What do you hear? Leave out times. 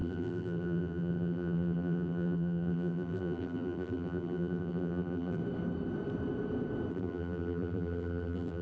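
Cabin noise of a Boeing 737-700 taxiing, its CFM56-7B jet engines running at taxi power with a steady whine.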